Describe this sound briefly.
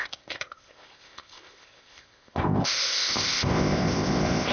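Small backpacking stove on a Coleman butane-propane canister. A few clicks and clinks come as it is set up.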